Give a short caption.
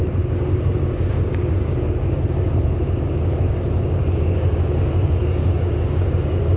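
Diesel locomotive idling with a steady low hum.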